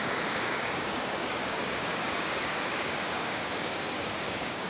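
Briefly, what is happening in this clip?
Large waterfall in rainy-season flood, heavy brown water falling close by: a loud, steady rush of water with no break.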